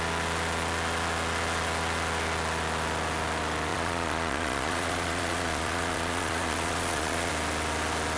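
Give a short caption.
Paramotor engine and propeller running steadily in flight, heard loud and close from the pilot's harness.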